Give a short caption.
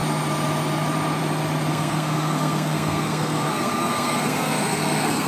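Hitachi ZX330LC hydraulic excavator's diesel engine running steadily as the machine digs and swings, with a high whine that dips in pitch several times and a few knocks from the working gear.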